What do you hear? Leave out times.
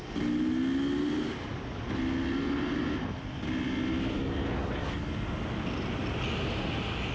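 Dirt bike engine running under way.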